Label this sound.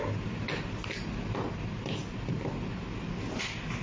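plastic toy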